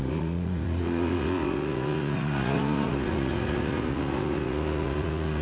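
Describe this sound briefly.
The engine of a 700-horsepower drag car, heard from inside the cabin, revving up under acceleration.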